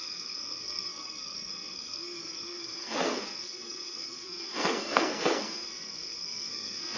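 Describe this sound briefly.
Display sounds of a male superb bird-of-paradise courting a female: a few scattered calls.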